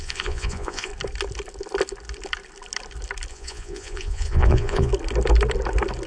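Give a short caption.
Muffled water sounds picked up by a camera held underwater: a steady churning and bubbling.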